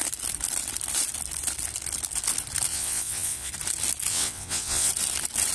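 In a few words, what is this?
plastic bag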